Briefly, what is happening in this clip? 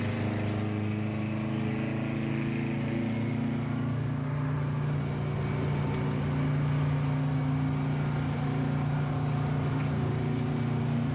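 A 1982 Hahn fire truck's 8V71N Detroit Diesel, a naturally aspirated two-stroke V8, pulling on the road, heard from inside the cab.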